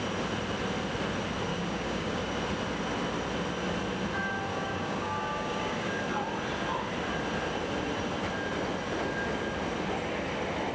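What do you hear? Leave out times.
Chicago "L" Bombardier 5000-series rapid-transit train running steadily while it stands at the platform.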